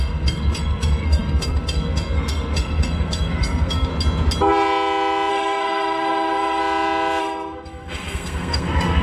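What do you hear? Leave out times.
Grade-crossing bell ringing steadily while a Canadian Pacific GE AC4400CW diesel locomotive sounds its multi-note horn.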